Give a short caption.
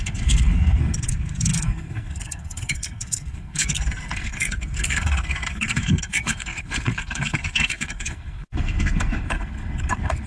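Small metal hardware being worked on a steel plate: nuts and bolts clinking and clicking as they are fitted and tightened with a socket wrench.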